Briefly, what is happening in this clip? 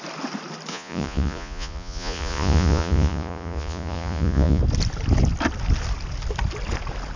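Kayak paddle strokes splashing and river water rushing past the hull.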